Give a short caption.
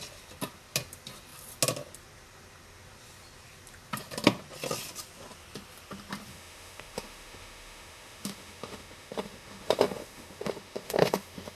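Irregular clicks, knocks and scrapes of a plastic bottle as a puppy chews and paws at it, knocking it against the plastic crate, with a few louder knocks.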